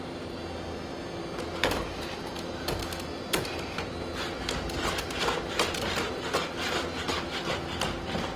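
Boston Dynamics SpotMini quadruped robot walking: its feet tap and click on the hard floor, the taps coming thick and fast in the second half as it steps through the doorway, over a steady mechanical hum.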